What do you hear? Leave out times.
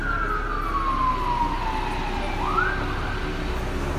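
Emergency vehicle siren wailing over a low city rumble. Its pitch climbs quickly, holds.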